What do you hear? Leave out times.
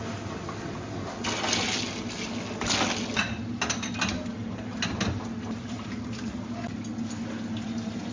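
Cooking and handling of shrimp: a metal spatula and wire strainer clinking and scraping against a wok and steel bowls.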